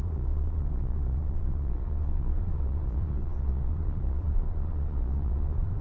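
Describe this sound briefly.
Steady low road rumble of a car cruising at freeway speed, tyre and engine noise heard from inside the cabin.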